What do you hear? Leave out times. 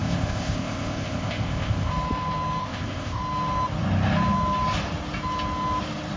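Bobcat compact track loader running with its Vail X Series brush cutter, clearing brush: a steady engine and cutter hum with louder surges as it works into the growth.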